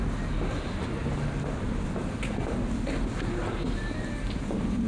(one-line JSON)
{"title": "Der Leerstand spricht Bad Orb - Der Leerstand spricht walk", "date": "2016-11-14 12:55:00", "description": "'Der Leerstand spricht' was a radio live performance / installation in Bad Orb. In front of empty houses of the Hauptstrasse radios were distributing the live voice, speaking texts but also inviting pedastrians to contribute their utopia of the city and the empty spaces: every empty building is a promise. Biaural recording of a walk down the street until a band is playing.", "latitude": "50.23", "longitude": "9.35", "altitude": "175", "timezone": "GMT+1"}